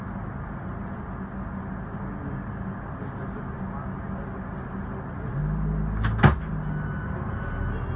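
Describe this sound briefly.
Scania K320IB bus's diesel engine heard from inside the bus, running steadily at low revs in slow traffic.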